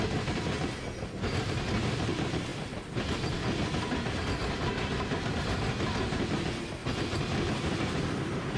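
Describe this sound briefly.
Freight train's steel wheels rolling on rail as a string of tank cars passes close by, a loud steady rumble and clatter.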